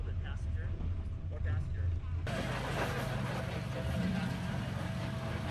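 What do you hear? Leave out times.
Suzuki Samurai rock crawlers' engines working at low speed as they climb over granite ledges.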